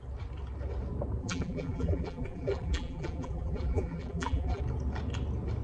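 A person chewing a mouthful of rice and fish close to the microphone, with many small, irregular wet clicks and smacks over a steady low hum.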